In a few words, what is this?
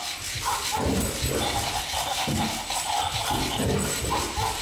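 dog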